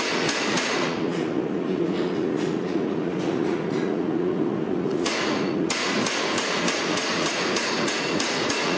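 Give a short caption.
A hand hammer tapping a steel chisel held against red-hot steel on an anvil.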